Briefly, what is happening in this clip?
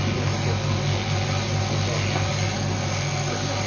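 Electric sheep-shearing machine running steadily as the handpiece cuts through a sheep's fleece: a continuous motor hum with a thin high whine on top.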